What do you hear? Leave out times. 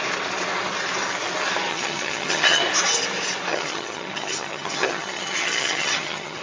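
A metal spatula stirring and scraping chicken drumsticks in thick masala around a cast-iron kadai, with scattered clinks and scrapes against the pan over a steady hiss.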